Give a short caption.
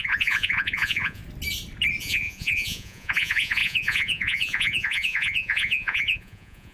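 Sooty-headed bulbul (trucuk) calling: bursts of rapid chattering trills and short repeated phrases with brief gaps between them. It is a lure recording meant to fire up caged bulbuls into singing.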